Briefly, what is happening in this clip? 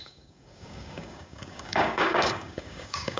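Kitchen utensils clinking against a glass mixing bowl while spices are added to flour.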